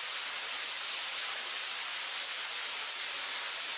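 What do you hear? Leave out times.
Small waterfall pouring down a rock face and splashing onto the rocks below, a steady hiss of falling water.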